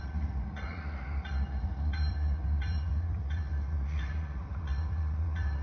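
Diesel engines of slowly approaching CP GE ES44AC locomotives rumbling, growing louder as they near. Over the rumble the locomotive bell rings steadily, about one and a half strokes a second.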